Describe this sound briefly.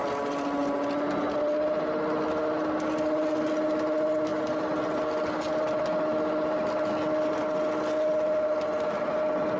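Homemade mini rail cart running along its narrow-gauge track: a steady whine of several tones from the running gear.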